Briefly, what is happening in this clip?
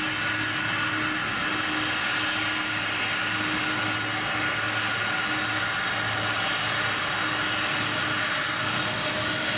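Boeing 747's four jet engines running at taxi power: a steady whine with a low hum underneath. It holds level as the jet rolls past.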